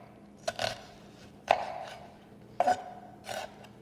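Kitchen knife chopping onion on a cutting board: four separate, unhurried strokes about a second apart.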